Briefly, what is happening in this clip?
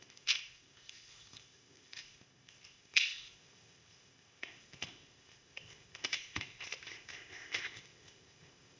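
Handling noise of hard plastic and metal tool parts: scattered clicks, taps and short knocks as a mounting bracket is taken out of a foam-lined case and fitted onto a laser level.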